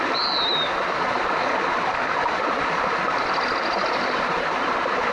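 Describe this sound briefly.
Small mountain stream flowing steadily.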